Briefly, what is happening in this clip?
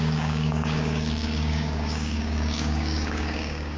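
Propeller airplane flying over.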